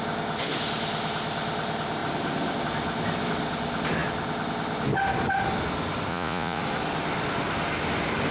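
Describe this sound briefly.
Train running on rails beside a line of open freight wagons, heard from aboard an EN57 electric multiple unit: wheels rumbling and clattering over the rail joints.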